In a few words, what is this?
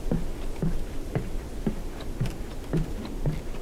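footsteps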